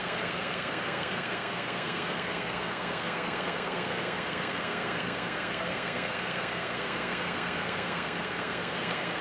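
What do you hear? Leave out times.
Coastal cargo ship's diesel engine running with a steady low drone over an even hiss.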